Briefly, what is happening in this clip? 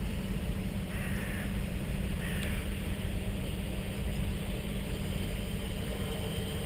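A multirotor drone's electric motors and propellers hum steadily while it hovers, holding its position under GPS control.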